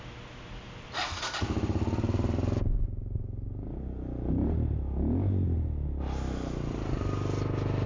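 Kawasaki KLX125 FI's 125 cc single-cylinder four-stroke engine, fitted with an aftermarket muffler, starts about a second in. It is briefly revved twice around the middle, then settles into a steady idle.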